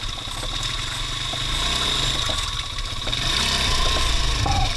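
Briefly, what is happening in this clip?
Two-wheel-drive off-road motorcycle's engine running under a continuous low rumble.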